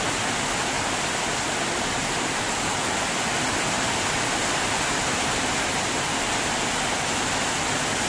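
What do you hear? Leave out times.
Heavy rain pouring down steadily, a dense even hiss.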